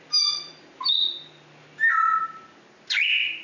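African grey parrot whistling: a run of five short, clear whistles, some sliding down in pitch, the last a quick upward sweep.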